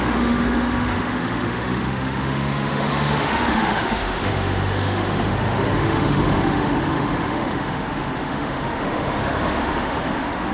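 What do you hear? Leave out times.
Road traffic: motor vehicles passing on the street.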